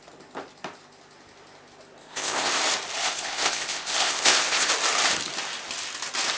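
Plastic packaging crinkling and rustling for about four seconds as clothing is unwrapped and handled. A couple of faint taps come before it.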